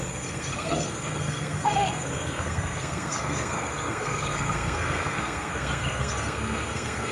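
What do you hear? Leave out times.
Rural outdoor ambience.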